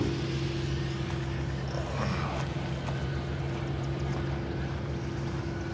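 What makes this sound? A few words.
cart engine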